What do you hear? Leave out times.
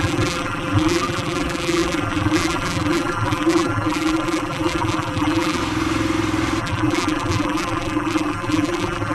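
Small engine of a walk-behind mini power tiller running steadily under load as it ploughs the soil.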